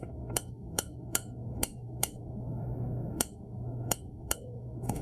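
Ruger New Model Blackhawk revolver's cylinder turned by hand with the loading gate open, clicking faintly chamber by chamber: about ten sharp clicks, roughly two a second at first, then a pause and a few more.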